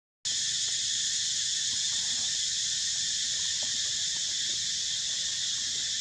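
Steady, high-pitched chorus of insects buzzing without a break. It cuts out completely for about half a second just after the start.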